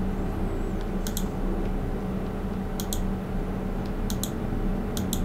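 Computer mouse clicking four times, each click a quick pair of sharp ticks, over a faint steady low hum.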